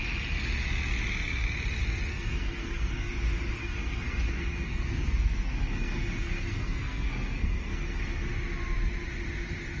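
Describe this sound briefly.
Steady street traffic noise.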